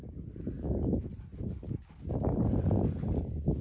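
A large dog, an Alaskan malamute, coming down a grassy bank: rustling and soft footfalls through long grass, louder about a second in and again from about two seconds.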